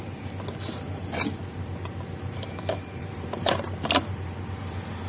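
A few faint clicks and taps of hands handling a circuit board, with the plastic power plug pushed onto the board's connector near the end, over a faint steady hum.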